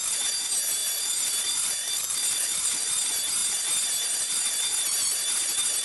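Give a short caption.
Dremel rotary tool running at high speed, its bit grinding away the plastic around the centre hole of a DVD.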